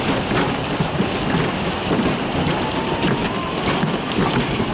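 The Whip amusement ride in motion: the car rolling and being towed around the track, a steady clattering rumble with scattered clicks. A faint rising tone comes through near the middle.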